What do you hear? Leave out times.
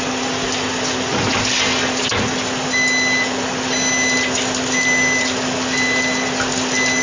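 Electric kitchen grill running with a steady hum.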